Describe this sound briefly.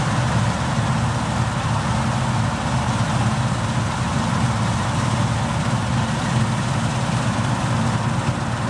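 Claas Lexion combine harvester running under load while cutting and threshing wheat: a steady, dense machine noise.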